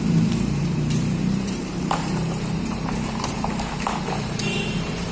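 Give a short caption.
Small Suzuki pickup truck's engine running as the truck reverses slowly, loaded with timber.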